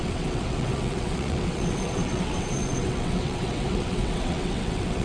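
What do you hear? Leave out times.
Veneer press dryer running.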